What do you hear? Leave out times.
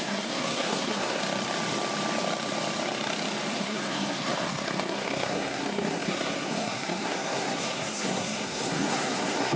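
MD 902 Explorer twin-turbine NOTAR helicopter lifting off and departing: a steady rotor and turbine noise with a high turbine whine.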